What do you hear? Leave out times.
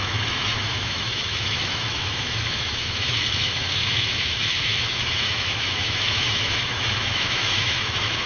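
Wind rushing over a body-mounted camera's microphone during a fast downhill run on snow, mixed with the hiss of sliding over the snow.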